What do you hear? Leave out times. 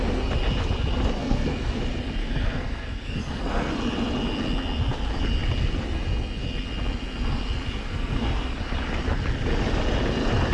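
Wind buffeting the microphone of an action camera and mountain-bike tyres rolling over a dirt and gravel trail at speed, a steady loud rushing rumble. A thin high whine comes and goes in stretches.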